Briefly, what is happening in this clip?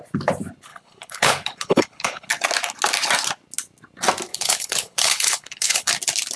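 A sealed SP Game Used hockey card pack being torn open by hand, its wrapper crinkling and tearing.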